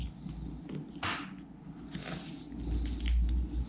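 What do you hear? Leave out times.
Small plastic parts of a Revox B77 toggle switch clicking and rattling in the fingers as they are worked together, in irregular light clicks.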